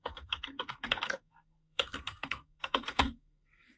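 Typing on a computer keyboard: a quick run of keystrokes, a short pause around the middle, then a second run that stops shortly before the end.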